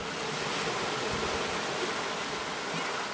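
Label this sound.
ocean waves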